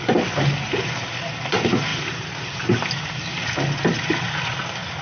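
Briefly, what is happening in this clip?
Raw pork cubes frying in oil in a pan with garlic and onion, a steady sizzle. A wooden spatula stirs them, knocking and scraping against the pan at irregular moments.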